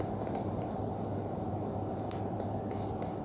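Room tone through a phone microphone: a steady low hum with faint rustling of the phone being handled, and one sharp click about two seconds in.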